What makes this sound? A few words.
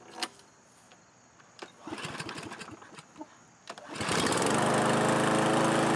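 lawn mower engine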